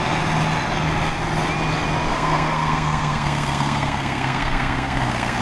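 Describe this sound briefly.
Tractor engine running hard at a pull, loud and steady.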